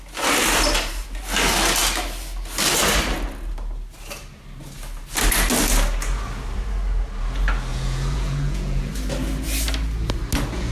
Me opening and closing wooden blinds. Recorded with an iPhone mic.